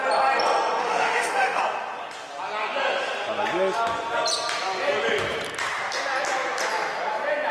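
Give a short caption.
A basketball bouncing on a hardwood court amid voices calling out, echoing in a large, mostly empty indoor arena. There are a few short high squeaks.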